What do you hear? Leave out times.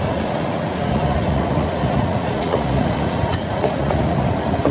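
Lead-acid battery plates and separators clinking and tapping as they are stacked and knocked into line with a flat metal tool, scattered sharp clicks over a steady background rumble.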